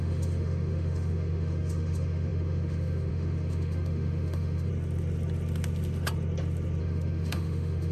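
Heavy-equipment engine running at a steady speed, a deep even hum, with two or three sharp ticks in the second half as the winch cable draws tight around the drum.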